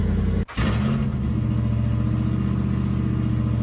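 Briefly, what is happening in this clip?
Ram 1500 Hemi V8 with a Greene Racing-tuned HPT camshaft and long-tube headers cold-starting: a short beep.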